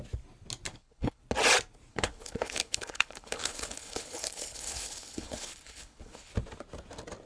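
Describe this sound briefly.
Shrink wrap being torn off a 2020 Panini Certified football card box and the foil packs inside crinkling as they are pulled out and handled.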